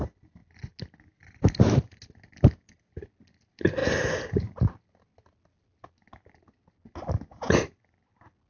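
Tabby kitten mouthing and chewing on a person's finger: soft chewing and snuffling in three short bursts, the longest about three and a half seconds in.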